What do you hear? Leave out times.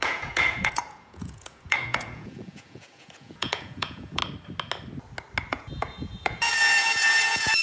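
Hand chisel strokes cutting and shaving wood, quick scraping strokes one after another.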